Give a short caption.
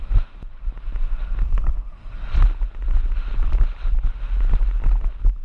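Wind buffeting the action camera's microphone during a fast descent on a dirt jump hardtail, a loud rumble with many quick knocks and rattles as the bike runs over rough dirt trail.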